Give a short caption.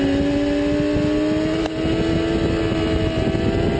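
2010 BMW S1000RR's inline-four engine at track speed, its note falling and rising with the throttle and gear changes through the corners, over wind rush.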